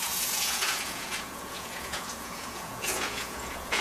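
A crisp bite into a sandwich whose bun is grilled rice-wine rice cake (gijeongtteok) with a crunchy crust, followed by crunching chews. One long crackly crunch comes in the first second, then a few shorter crunches, about three, later on.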